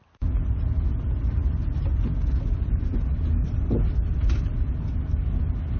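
Steady low rumble of a car driving on the road, heard from inside the cabin. It starts abruptly about half a second in and cuts off just before the end.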